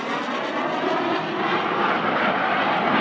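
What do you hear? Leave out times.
Blue Angels F/A-18 Hornet jets flying past.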